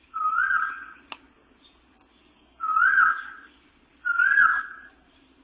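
A bird giving three loud whistled calls, each a short rising note held for about half a second, over faint background birdsong.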